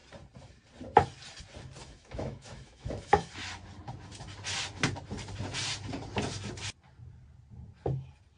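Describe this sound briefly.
A rolling pin works noodle dough on a wooden board with irregular rubbing and knocks.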